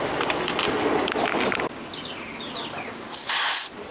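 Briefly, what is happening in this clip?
A few sharp clicks of small plastic parts being handled.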